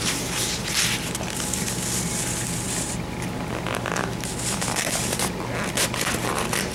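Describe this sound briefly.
A stack of US $50 and $20 paper bills being handled, with crisp crinkling and rustling of the notes.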